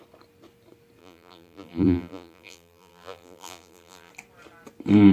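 A person chewing soft cheese fries close to the microphone, with small wet mouth clicks and smacks. Two short hummed vocal sounds break in, a brief one about two seconds in and a louder one near the end.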